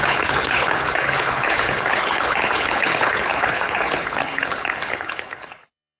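Audience applauding with dense, continuous clapping that thins and fades out, then cuts off about five and a half seconds in.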